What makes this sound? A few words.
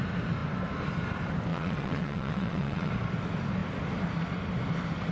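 ship engine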